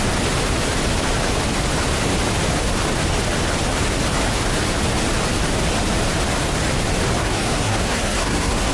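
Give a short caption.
Steady, even pink-noise hiss with no breaks or changes: the masking noise of a subliminal affirmation recording.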